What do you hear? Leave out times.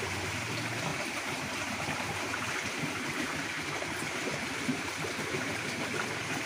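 Water flowing in a small ditch: a faint, steady trickle.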